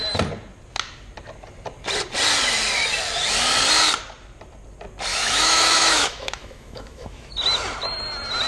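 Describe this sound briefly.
DeWalt 18-volt cordless drill driving screws into a wooden door jamb in several runs.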